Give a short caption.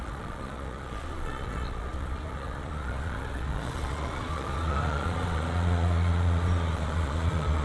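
Class 144 Pacer diesel multiple unit rolling slowly into the platform, its diesel engine running with a low drone that gets louder as it comes near.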